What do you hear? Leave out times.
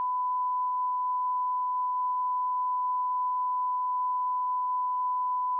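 Steady 1 kHz reference tone of the kind played with broadcast colour bars.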